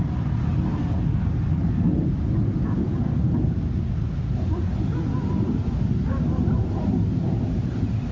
Chiquinquirá, Boyacá, Colombia - Medium environment
Rural land located in the department of Cundinamarca in cold climate, sucre occidental village, national road Chiquinquirá Bogotá.
Road and airway with heavy traffic due to its proximity to the capital of Colombia. Bordering territory between Boyacá and Cundinamarca, 1 kilometer from the national road, surrounded by cattle farms with domestic animals such as dogs, which are the guardians in rural areas.